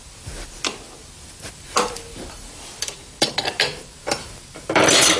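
Metal hold-down springs being fitted and clamped to a spindle moulder's fence: scattered metallic clicks and knocks. Near the end, a louder brief scrape as the wooden workpiece is slid across the machine table.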